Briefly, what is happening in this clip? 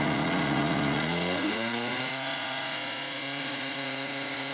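Portable fire pump engine running hard.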